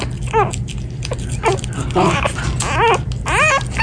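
Week-old American Cocker Spaniel puppy crying in several short whimpers, each rising and falling in pitch, the cries growing longer near the end, as a cheek swab is wiggled in her mouth. She is irritated and hungry, mad that there is no milk.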